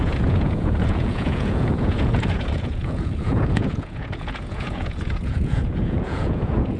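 Wind buffeting an action camera's microphone as a mountain bike descends a dirt trail, over a low rumble of tyres on the ground and scattered clicks and knocks of the bike rattling over bumps and roots. The noise eases briefly about three and a half seconds in.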